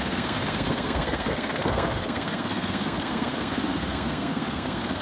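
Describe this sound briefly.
Bell Boeing MV-22 Osprey tiltrotor running on the ground with its nacelles upright, its twin turboshaft engines and proprotors making a steady loud noise with a fast pulsing from the blades.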